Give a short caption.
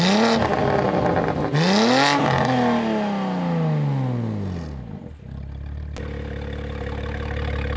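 BMW G80 M3's S58 twin-turbo inline-six revved at a standstill through an aftermarket exhaust.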